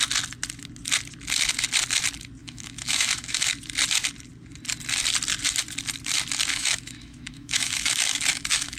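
Rapid clacking and clicking of a Tornado V3 speed cube's plastic layers being turned during a speedsolve, in quick flurries of turns with short pauses between them. The cube is running dry and, by its owner's account, needs lubing.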